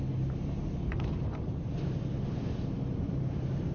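Fishing boat's engine running with a steady low hum, with wind and sea noise on the microphone.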